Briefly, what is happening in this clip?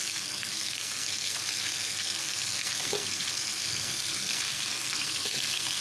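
Breaded onion rings deep-frying in hot oil in a frying pan: a steady crackling sizzle.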